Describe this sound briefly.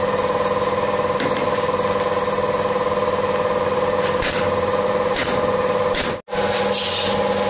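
A machine runs with a steady, even hum, with occasional short hissing bursts.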